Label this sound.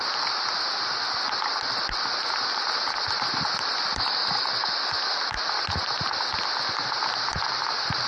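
rain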